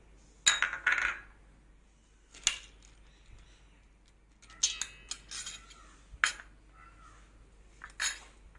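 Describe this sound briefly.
Spoons clinking and scraping against a stainless steel bowl and glass dishes while ingredients are served out.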